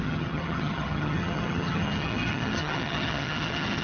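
Steady low motor-vehicle engine and traffic noise, with faint indistinct voices in the background.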